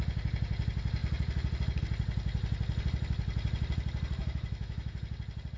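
2009 KYMCO Super 8 125cc scooter's single-cylinder four-stroke engine idling steadily, with a quick, even putter.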